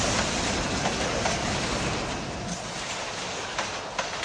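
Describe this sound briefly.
Freight train boxcars rolling past close by, steel wheels clicking over the rail joints.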